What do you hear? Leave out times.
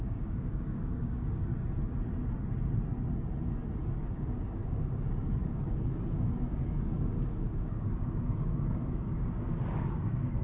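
Steady low rumble of a car driving along a paved road, heard from inside the cabin: engine and tyre noise at an even cruising pace.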